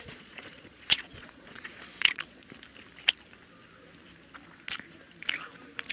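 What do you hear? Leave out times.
Close-up sounds of a man eating rice and curry with his fingers: chewing and lip smacking, with many sharp, irregular clicks.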